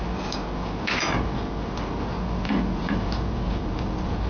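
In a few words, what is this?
aluminium foil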